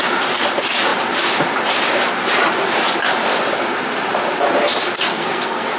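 Cardboard shipping box being opened by hand: flaps pulled and folded back, with scattered rustles, scrapes and light knocks of cardboard.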